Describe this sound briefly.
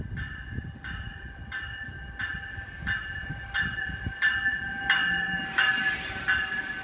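GO Transit bilevel commuter train pulling into a station.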